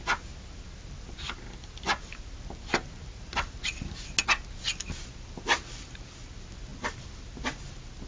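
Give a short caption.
Graphite pencil scratching on paper, stroking lines along a steel ruler and freehand: an irregular run of short, sharp strokes.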